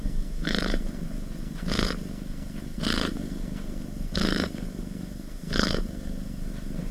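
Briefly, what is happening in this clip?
Domestic cat purring steadily.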